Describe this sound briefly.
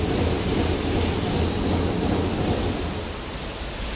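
Steady hiss-like rushing noise with a low hum underneath and no distinct events.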